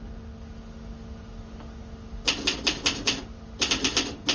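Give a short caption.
A steady low hum.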